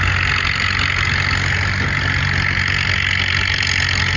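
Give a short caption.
Antique farm tractor engines running at low speed, a steady low engine drone that holds even throughout.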